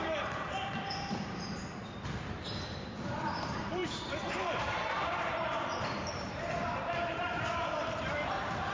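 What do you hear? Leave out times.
Basketball being dribbled on a hardwood gym floor, with indistinct voices of players and spectators calling out in a large echoing hall.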